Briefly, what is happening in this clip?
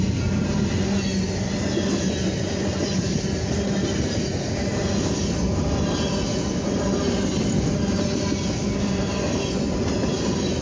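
BNSF freight train passing close by.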